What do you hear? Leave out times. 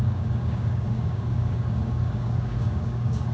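Steady low background hum.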